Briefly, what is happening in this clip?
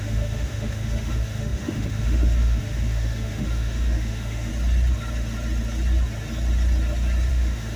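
A small car's engine idling with a surge.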